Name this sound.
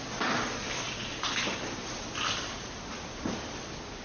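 footsteps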